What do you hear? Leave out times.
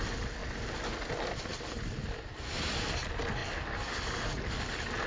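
Wind buffeting the microphone and mountain-bike tyres rolling fast over a dirt trail, with many small knocks and rattles from the bike over the bumps of a downhill run.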